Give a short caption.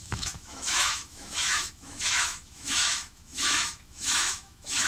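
Hand milking: rhythmic squirts of milk from the teats hitting a bucket, a short hissing spurt with each pull.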